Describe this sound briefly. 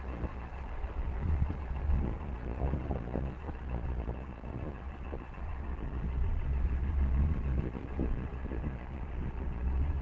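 Diesel engine of a 1991 Ford L8000 truck idling steadily, with wind buffeting the microphone.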